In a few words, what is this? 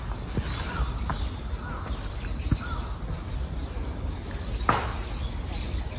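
forest ambience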